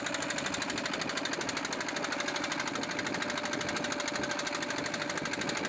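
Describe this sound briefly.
Boat engine running steadily with a rapid, even knocking beat.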